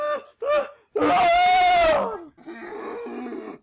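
A person's mock cries of pain: two short cries, then a long, loud, high scream held for over a second that falls away at its end, followed by a lower, strained groan.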